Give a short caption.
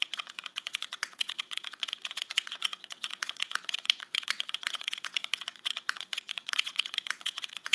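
Continuous typing on a GS60 custom mechanical keyboard with lubed Cherry MX Brown tactile switches on a UHMWPE plate, o-ring sandwich gasket mounted with no foam, under GMK keycaps. It is a dense, unbroken run of keystrokes with the clack sitting in the upper mids and very little deep low end.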